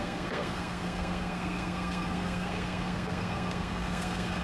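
Steady hum of laboratory equipment and ventilation: one constant low tone over an even hiss. A faint knock or two as the plastic cover of the analyzer's autosampler is lifted off and handled.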